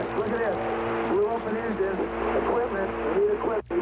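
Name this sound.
radio voices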